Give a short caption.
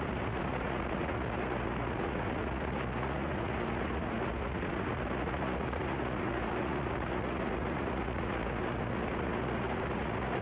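Snowmobile engine running steadily at cruising speed, under loud, steady wind rush on the microphone.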